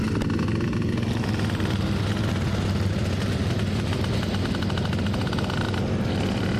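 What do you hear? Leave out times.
Yamaha F1ZR two-stroke engine running through a KBRS aluminium slip-on silencer, ridden steadily at road speed.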